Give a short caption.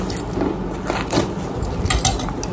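A cardboard parcel and its plastic wrapping being pulled open by hand: rustling and crinkling, with a string of sharp clicks and knocks from the packaging and the hard plastic inside.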